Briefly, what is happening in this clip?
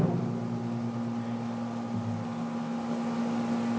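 Steady machine hum made of several held tones.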